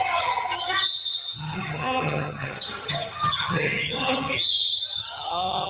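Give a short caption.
A basketball bouncing on a hardwood-style court during play, with players and spectators talking and shouting, echoing in a large hall.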